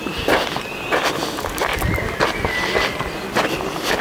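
Footsteps crunching on a gravel path, about five unhurried steps.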